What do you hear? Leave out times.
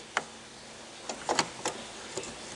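Hands handling the plastic cable spool and tensioner parts of a Honda Odyssey power sliding door drive: irregular clicks, taps and small knocks, some sharp, with short pauses between them.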